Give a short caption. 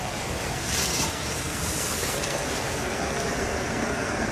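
Steady vehicle noise, with a few sharp clicks and knocks.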